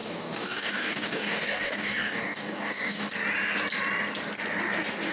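Wet squelching of rice being mixed with curry by hand on a steel plate, with chewing and lip-smacking clicks.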